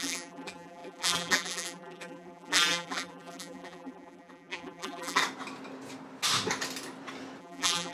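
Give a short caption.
Socket ratchet on an extension bar working car wheel nuts loose.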